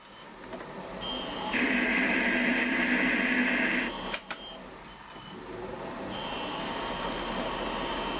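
Metal lathe with a four-jaw chuck, single-point cutting an M19 × 2 thread. It starts with a click and spins up, and the tool cuts with a louder grinding noise for about two and a half seconds. About four and a half seconds in, the lathe is switched with a click and the spindle runs up again to a steady run.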